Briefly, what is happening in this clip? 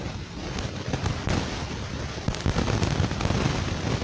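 Irregular sharp clicks and pops over a steady background hiss.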